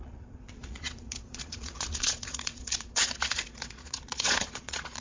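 Foil wrapper of a baseball card pack being torn open and crinkled by hand. The crackling starts about a second in and is densest and loudest from about three to four and a half seconds in.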